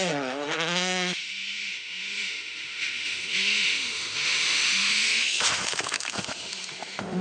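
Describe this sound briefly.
Rally cars on a gravel stage, their turbocharged engines revving hard, with the pitch rising and dropping through gear changes and lifts as each car passes at speed.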